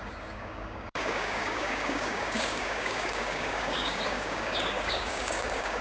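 Small shallow river running over stones, a steady rush of water that becomes suddenly louder about a second in, with a few short bird chirps in the middle.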